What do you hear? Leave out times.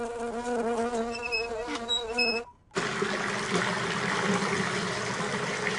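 A housefly's buzzing, wavering in pitch and cutting out briefly a couple of times.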